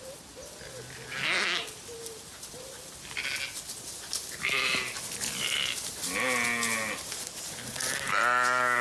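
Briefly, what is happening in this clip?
Zwartbles ewes bleating, a series of about eight separate calls from the approaching flock.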